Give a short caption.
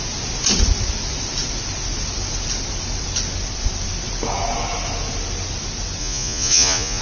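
A few sharp, isolated clicks and taps from handling a steel tape measure against the car's metal tubing and body.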